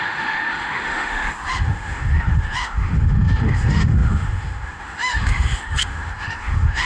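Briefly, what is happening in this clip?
A large flock of snow geese calling overhead: a dense, unbroken din of many overlapping high honks. Irregular low rumbles come and go through it.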